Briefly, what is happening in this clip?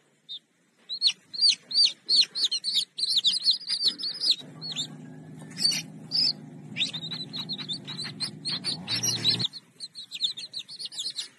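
Young chicks peeping.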